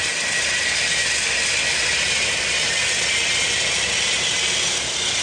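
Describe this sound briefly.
Lancair's 750 hp turboprop engine running on the ground: a steady high turbine whine over the propeller's noise.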